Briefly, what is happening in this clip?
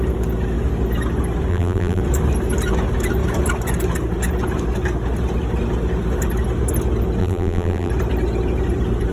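Excavator engine running steadily.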